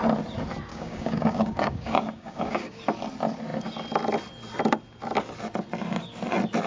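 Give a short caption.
Carpenter's pencil scratching on plywood in short, irregular strokes as it traces around the edge of a plastic lid.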